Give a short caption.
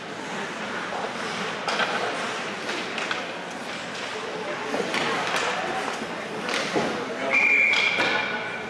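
Ice hockey game in an echoing rink: voices and shouts from players and spectators throughout, with repeated sharp clacks of sticks and puck against the ice and boards.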